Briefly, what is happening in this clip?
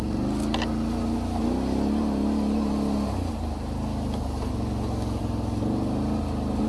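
Quad ATV engines running on a dirt trail, the pitch rising and falling as the throttle opens and closes.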